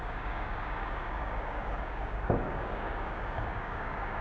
Soundscapes > Urban
20251231 23h55 Albi arret de bus Strasbourg - Happy new year!
Subject : The new year heard from Albi madeleine side. New year 5min in recording. Date YMD : 2025 December 31st at 23h55 until 2026 at 00h10 Location : Strasburg bus stop at Albi 81000 Tarn Occitanie France. Hardware : Dji Mic 3 TX Weather : -2°c ish Processing : Trimmed and normalised in Audacity.
ambience, french